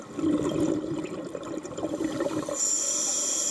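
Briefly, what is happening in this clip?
Scuba diver breathing underwater through a regulator.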